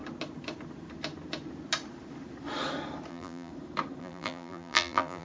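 Front-panel push buttons on a 1998 Broksonic 9-inch TV/VCR combo clicking as they are pressed again and again, stepping through channels; a dozen or so faint, irregular clicks, with a brief soft rush of noise about halfway.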